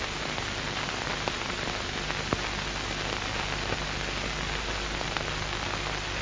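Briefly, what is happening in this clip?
Steady hiss of an old film soundtrack with a thin, faint high tone running through it, and a few faint clicks.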